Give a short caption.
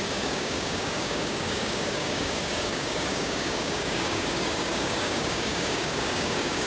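Waterfall pouring into a plunge pool: a steady rushing splash that grows gradually louder.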